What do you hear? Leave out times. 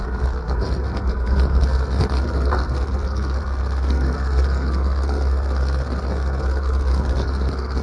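Ariens riding mower's engine running steadily, heard close up from a camera mounted on its hood.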